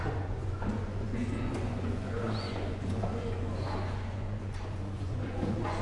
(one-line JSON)
{"title": "hase-dera, kamakura, japan - hase-kannon", "date": "2013-11-17 16:42:00", "description": "inside of the temple, whisperings, steps, quietness", "latitude": "35.31", "longitude": "139.53", "altitude": "22", "timezone": "Asia/Tokyo"}